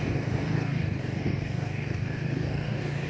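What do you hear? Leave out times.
Motorcycle engine running steadily at low speed over a broken dirt track.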